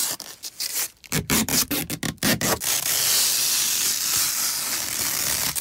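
Protective tape and plastic film being peeled off a new car's interior trim: a run of short rips and rubs, then a long steady tearing noise from about two and a half seconds in.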